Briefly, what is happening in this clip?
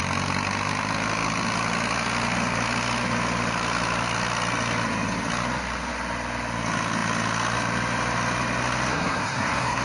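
Yanmar YM3000 tractor's three-cylinder Yanmar 3T84 diesel engine running steadily while it pulls a round straw baler.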